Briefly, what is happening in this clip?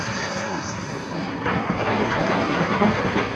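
Tracked excavator working in rock: a steady diesel engine drone under scattered knocks and clanks of the bucket and steel on stone.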